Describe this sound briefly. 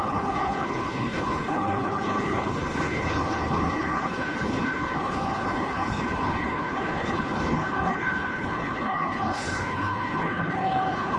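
Dutch ambulance two-tone siren sounding on an urgent run, its pitch switching back and forth between two notes over road traffic noise.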